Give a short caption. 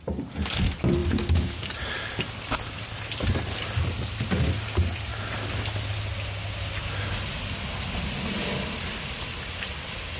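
Steady rain falling, a hiss with scattered drop ticks.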